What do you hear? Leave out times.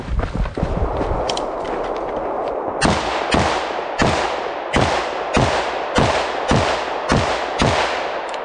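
Rifle fired in aimed single shots, each with a short echo.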